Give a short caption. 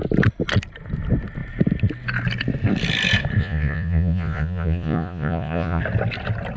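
Underwater sound picked up by a camera in its housing as a spear diver moves.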